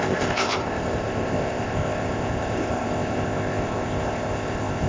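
Steady engine and airflow noise in a Boeing 737 Classic cockpit during the climb after a go-around, with a faint steady hum. A few short clicks in the first second.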